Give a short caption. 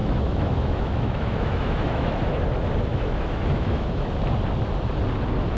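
Wind buffeting the camera microphone at skiing speed, with the steady hiss of skis running over groomed snow.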